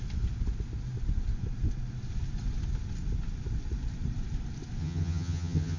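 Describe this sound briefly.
A motor vehicle on the move: steady, loud low-pitched engine and road noise.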